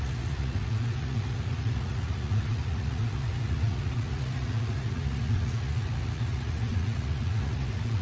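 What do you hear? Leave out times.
A steady low mechanical hum.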